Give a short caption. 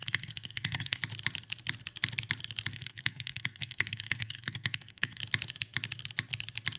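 Continuous typing on a 65% mechanical keyboard fitted with broken-in stock Cherry MX Brown tactile switches (1.2 million actuations) on an aluminium plate, O-ring mounted with no foam.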